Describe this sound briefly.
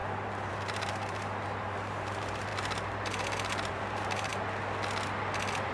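Camera shutters firing in rapid bursts of clicks, several bursts in a row, over a steady low hum.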